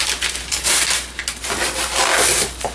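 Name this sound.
bubble wrap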